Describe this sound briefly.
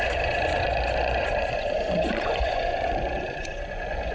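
Muffled underwater rushing of water over a camera housing as it is hauled up a fishing line, over a steady hum from a boat.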